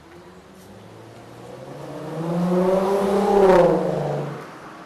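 A motor vehicle passing close by on the street, its engine note climbing as it approaches, loudest about three and a half seconds in, then dropping in pitch and fading as it goes past.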